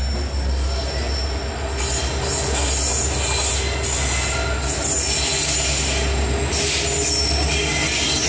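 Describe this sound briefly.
Passenger train's ICF coaches rolling slowly through a station, heard from the open doorway: steel wheels squealing on the rails over a steady low rumble.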